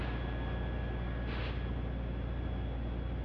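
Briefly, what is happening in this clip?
Fire truck's engine and pump running steadily: a loud, constant deep drone with a faint high whine over it.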